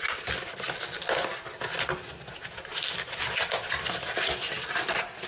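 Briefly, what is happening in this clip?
Small cardboard box handled and opened by hand: the flap tugged open and the box tilted, with scraping and rustling and irregular sharp clicks.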